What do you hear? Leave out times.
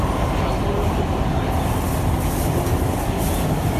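Siemens C651 metro train running along the track, heard from inside the car: a steady, dense rumble of wheels on rail and running gear.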